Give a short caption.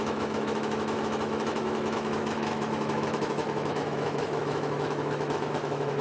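Arctic Cat Wildcat 700 EFI two-stroke twin snowmobile engine idling steadily, its pitch shifting slightly a couple of times.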